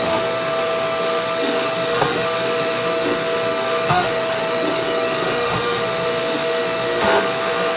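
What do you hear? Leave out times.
Homemade 3D printer running as it prints slowly in PLA: a steady hum of several held tones, with small ticks here and there as the head moves.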